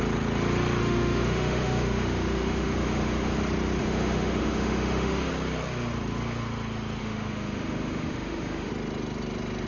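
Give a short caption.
Boat's Predator small gas engine running at speed under way, its steady note dipping briefly a few times and recovering, with the rush of water and wind past the hull.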